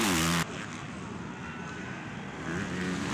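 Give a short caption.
Motocross dirt bikes racing past with their engines revving hard, the pitch repeatedly rising and falling with the throttle. The sound jumps abruptly in loudness several times.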